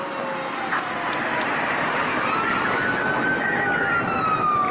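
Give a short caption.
Fire engine siren wailing.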